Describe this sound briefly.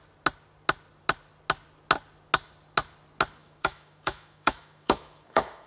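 Hammer driving a nail through crossed birch poles.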